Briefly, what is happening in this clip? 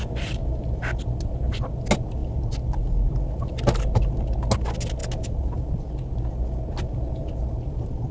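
Wooden spoon stirring grated soap in hot water in a metal pot, with irregular light scrapes and clicks as the spoon knocks the pot, over a steady low rumble.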